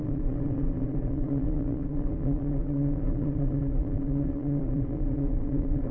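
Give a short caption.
BMW S1000RR inline-four engine with an Akrapovic shorty exhaust running at steady cruising revs, heard from onboard the bike.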